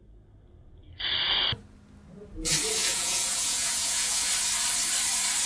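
Aerosol heat-protectant spray hissing from the can onto hair: a brief spurt about a second in, then one long continuous spray from just before three seconds in.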